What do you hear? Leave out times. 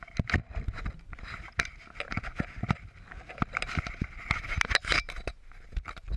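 Handling noise on a covered action camera: its microphone is rubbed and scraped, with many sharp knocks and clicks.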